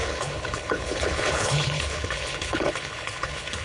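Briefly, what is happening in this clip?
Aluminium pot of bananas and goat intestines cooking over a wood fire with a steady sizzling hiss, while a wooden spoon stirs it and knocks sharply against the pot a few times.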